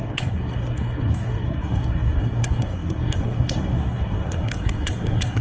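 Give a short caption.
Eastern gray squirrel gnawing a whole walnut in its shell.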